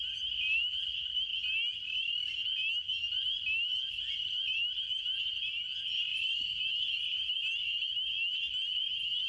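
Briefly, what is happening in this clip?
A dense chorus of frogs: many overlapping high, rising calls, repeated over and over, blend into one continuous ringing sound.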